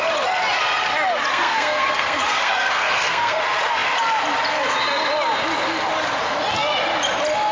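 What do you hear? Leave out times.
Basketball game sound in a large echoing gym: many voices talking and calling out over each other, with basketballs bouncing on the hardwood.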